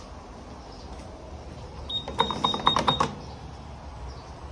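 Lift call button being pressed rapidly, about seven quick clicks in a second over a steady high beep, about two seconds in.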